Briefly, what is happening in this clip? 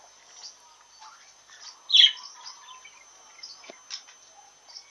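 Budgerigars chirping and chattering in an aviary: a scatter of short, high chirps.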